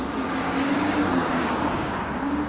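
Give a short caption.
A motor vehicle passing on the street.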